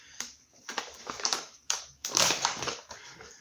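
Plastic packaging pouch crinkling and rustling as it is handled, in short irregular bursts with a few sharp clicks; the loudest stretch comes about two seconds in.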